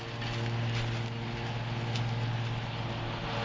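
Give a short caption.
Toro TimeCutter zero-turn mower running steadily with its blades engaged, sucking up dry leaves into the rear bagger. A steady engine drone with scattered crackling from leaves drawn through the deck.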